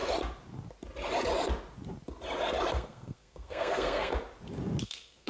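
Sealed cardboard hobby boxes of 2020 Panini Prizm Draft Picks football cards being slid and shuffled on a table mat: four scrapes about a second apart, then a couple of quick taps near the end.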